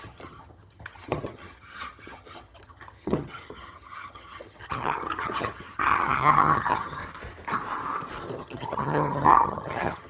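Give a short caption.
Boston terrier and golden retriever play-fighting, growling at each other.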